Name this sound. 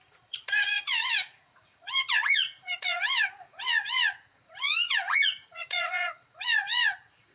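parrot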